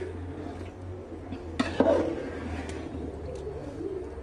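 A spoon stirring thick chicken curry gravy with yogurt in a large aluminium pot: wet squelching of the meat and masala, with a sharp clink of the spoon against the pot about one and a half seconds in and again near the end.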